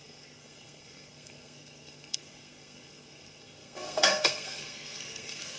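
Stainless steel bowl clanking against a steel pot as broccoli florets are tipped in, about three and a half seconds in, followed by a louder sizzle from the pot. Before that, a steady low hum with a faint hiss.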